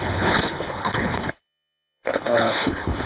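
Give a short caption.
Scattered short metal clicks and knocks of a wrench working a stubborn fuel-filter fitting that is hard to turn.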